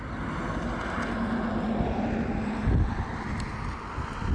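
Cessna 525B CitationJet's twin turbofan engines on final approach: a steady jet rush that grows louder over the first two seconds, with a low hum under it. Low wind rumbles on the microphone about three seconds in and again near the end.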